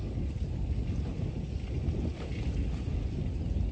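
Wind buffeting the microphone of a camera carried on a moving bicycle: a steady, low rumble.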